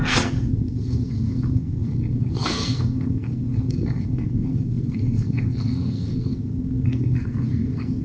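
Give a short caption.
A person biting into and chewing a mouthful of cheeseburger on a soft bun, quiet mouth sounds over a steady low hum.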